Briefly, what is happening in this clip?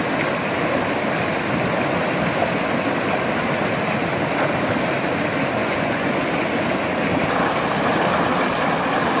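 A fast, swollen river rushing over rocks, a steady wash of water noise.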